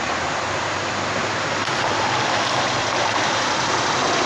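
Steady rushing of flowing river water, with a single faint click about two seconds in.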